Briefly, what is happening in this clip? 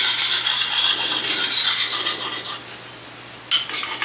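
Hand work on an old steel chisel.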